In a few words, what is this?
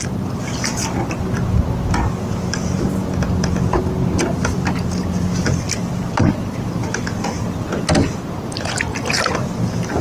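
kayak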